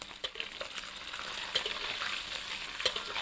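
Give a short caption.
Dried anchovies frying in hot oil in a wok, sizzling steadily, with sharp clinks of metal utensils against the wok as they are scooped out.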